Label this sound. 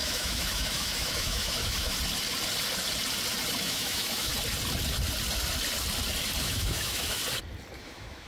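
stream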